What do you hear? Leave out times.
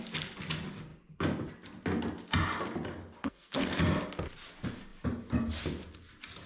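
Irregular knocks and thuds of the wooden parts of a disassembled wardrobe being handled and moved.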